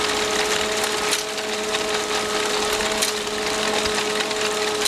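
Vintage tractor-drawn sheaf binder working through standing oats: a steady mechanical clatter of the cutter bar, reel and drive chains over a running tractor engine, with a steady whine and a sharp click about every two seconds.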